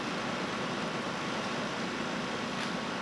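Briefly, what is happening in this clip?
Engines running with a steady drone, as at a vehicle-extrication scene where hydraulic rescue-tool pumps and fire apparatus stay running.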